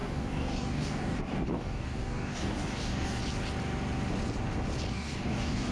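Fire truck's engine and pump running steadily, with a thin steady whine, while a water stream sprays onto burning grass; wind rushes over the microphone.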